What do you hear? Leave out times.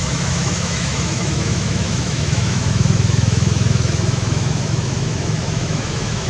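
Steady low rumble and hiss of outdoor background noise, swelling and easing slowly, with no distinct event standing out.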